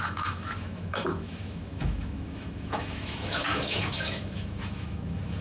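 A few small clicks of eggshell and an egg dropping into a glass bowl of milk and oil. About three seconds in comes a short rush of running water.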